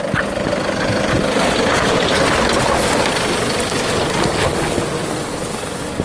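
Toyota Land Cruiser's engine running slowly as the SUV crawls down a rough off-road track. Its body and tyres make crackling and scraping noises, loudest about two to three seconds in.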